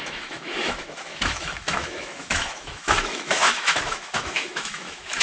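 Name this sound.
footsteps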